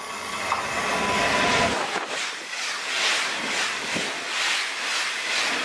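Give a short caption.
A DSB IC3 (MF) diesel multiple unit passing through at high speed. A rising rush and rumble builds as it nears.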